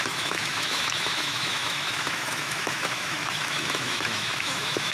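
Steady rain falling, with scattered sharp taps of drops hitting leaves and stone.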